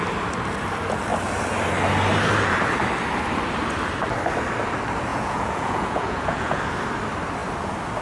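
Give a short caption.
Road traffic.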